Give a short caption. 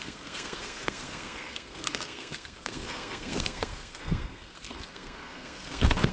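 Dry leaf litter crunching and rustling with scattered sharp clicks.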